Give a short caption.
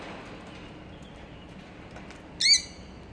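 Rosy-faced lovebirds giving short, shrill chirps.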